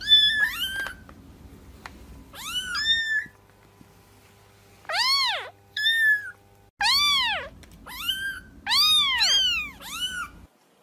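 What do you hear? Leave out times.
Kittens meowing over and over: short, high-pitched meows, some single and some in quick runs of two or three, with short pauses between. A low background hum cuts in and out abruptly between the calls.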